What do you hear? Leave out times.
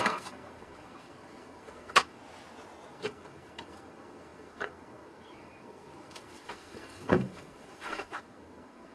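Hard plastic interior trim pieces of a 1988 Austin Maestro being handled and set in place.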